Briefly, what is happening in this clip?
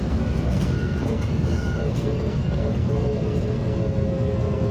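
VDL DB250 double-decker bus heard from a passenger seat inside, its engine and drivetrain running loud and thrashy as a dense, steady rumble.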